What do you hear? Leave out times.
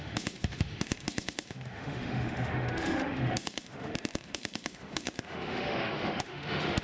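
Rapid bursts of machine-gun fire mixed with single rifle shots, going on without a break, with a low engine hum underneath.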